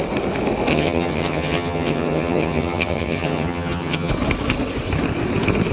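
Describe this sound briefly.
Toy Lego train running on plastic Lego track, heard from on board: a steady rushing rumble of its wheels and electric motor, with a faint steady whine and irregular clicks as it rolls over the track joints.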